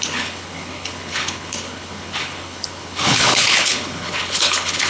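Small plastic toy parts being handled: faint scattered clicks, then a louder rattling scrape a little past three seconds in, and a few more small clicks near the end.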